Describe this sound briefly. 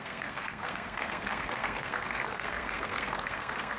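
An audience applauding: a steady, dense round of clapping from a roomful of people.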